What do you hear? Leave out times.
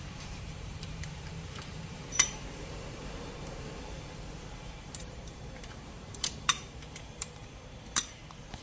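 Scattered sharp metallic clinks and taps as steel tools and wheel-hub parts of a car's front brake disc assembly are handled.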